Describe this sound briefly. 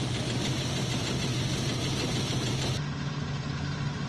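Fortschritt combine harvesters cutting grain: a steady, loud diesel engine and machinery drone with a strong low hum.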